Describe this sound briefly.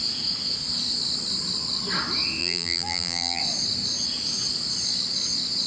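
Insects trilling in a steady, high, rapidly pulsing chorus.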